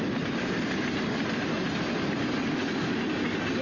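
Florida East Coast Railway freight train passing close by, its lumber flatcars and double-stack container well cars giving a loud, steady rolling noise of steel wheels on rail.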